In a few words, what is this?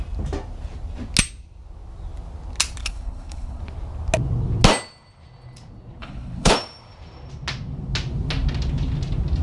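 pistol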